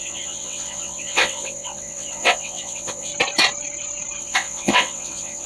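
Crickets trilling steadily at a high pitch, with short clicks and rustles every second or so, the loudest near the end.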